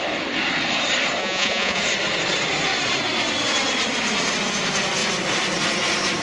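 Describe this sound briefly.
Twin-turbofan jet airliner climbing out after takeoff and passing overhead: loud, steady jet engine noise.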